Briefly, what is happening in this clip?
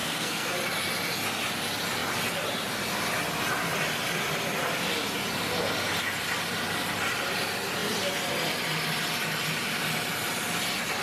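Hypertherm Powermax plasma torch on a CNC table cutting corrugated steel sheet: the plasma arc gives a steady hiss that does not break.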